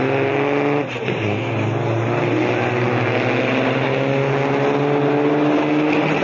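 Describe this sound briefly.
Big-rig semi trucks' diesel engines at full throttle in a drag race, with black smoke pouring from the stacks. The pitch climbs and drops back several times as the trucks are pushed hard.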